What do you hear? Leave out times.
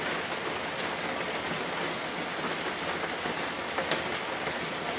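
A steady, even hiss with a few faint ticks scattered through it.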